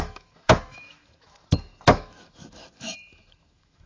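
Knife chopping down onto a thick wooden chopping block as it cuts the claw tips off raw chicken feet: four sharp knocks in about two seconds and a softer fifth about three seconds in.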